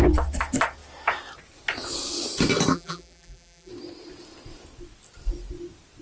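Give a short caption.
Handling noises at a soldering bench: a microphone cable and soldering tools are knocked and rustled.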